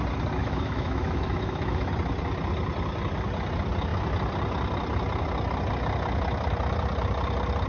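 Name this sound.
truck engine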